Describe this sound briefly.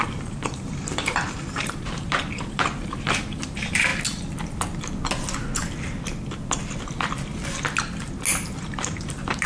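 Mouth sounds of eating tteokbokki (chewy spicy rice cakes): wet chewing and smacking, with scattered sharp clicks of a spoon and chopsticks against the pan and bowl.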